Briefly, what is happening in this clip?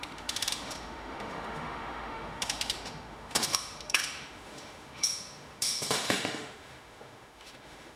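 Oil filter being unscrewed with a crab-type oil-filter wrench.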